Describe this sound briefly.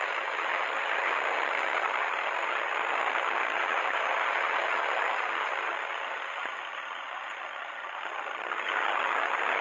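Surf breaking and washing up the beach close by: a steady rushing of waves that swells and eases as each wave comes in.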